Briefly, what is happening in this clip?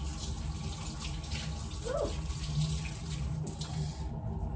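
Water running from a tap while hands are washed under it.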